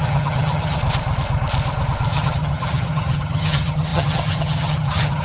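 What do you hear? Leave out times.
A vehicle's engine idling steadily, with scattered light clicks and rustles over it.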